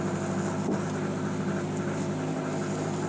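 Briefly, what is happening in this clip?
A fishing boat's engine running steadily, an even drone heard from inside the boat's cabin.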